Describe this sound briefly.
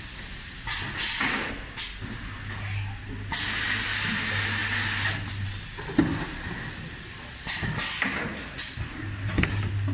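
Automatic carton erector running its cycle.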